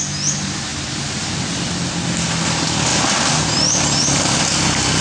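Sidecar motorcycle engine running as the machine approaches, growing steadily louder. A bird chirps twice about four seconds in.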